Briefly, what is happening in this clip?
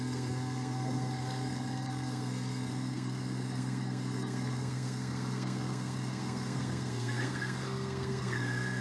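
A large engine running steadily at a fixed pitch, with brief high whines and scattered knocks and clanks.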